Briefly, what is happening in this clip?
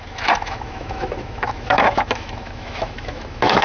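Skateboards being handled: wooden decks clacking and knocking against each other and their trucks as they are picked up and turned over, a string of irregular sharp knocks.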